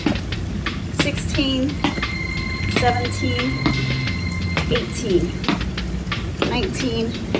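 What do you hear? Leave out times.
A woman counting out exercise reps in short, quiet words, with scattered light clicks and taps between them.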